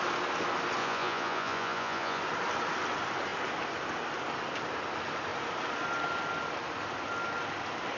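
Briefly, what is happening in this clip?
Street traffic.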